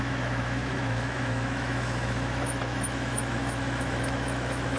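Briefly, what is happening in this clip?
Takeuchi TB285 mini excavator's diesel engine running steadily under load while it drives a hydraulic REMU screening bucket.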